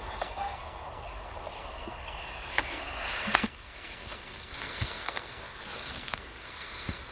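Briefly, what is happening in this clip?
Rustling of tall grass and camouflage clothing as a hunter creeps up a grassy slope, with a few light knocks.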